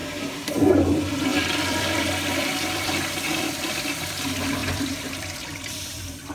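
Old American Standard toilet with a chrome flushometer valve flushing: a loud, steady rush of water through the bowl that eases a little, swells again near the end, then drops off.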